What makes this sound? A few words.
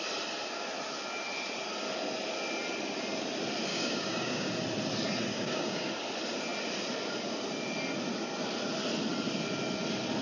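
jet engine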